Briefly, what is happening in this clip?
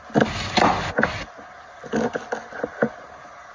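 Kitchen knife chopping green beans on a wooden cutting board, in three short runs of quick knocks with pauses between.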